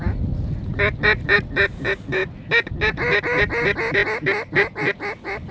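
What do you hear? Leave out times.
Waterfowl calling: ducks quacking and geese honking, in fast runs of repeated calls that rise and fall throughout.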